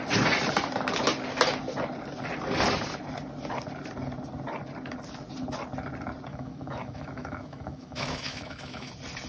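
Paint-pouring turntable spinning a canvas, giving a steady rumble with a low hum and light rattling that grows gradually quieter as it runs.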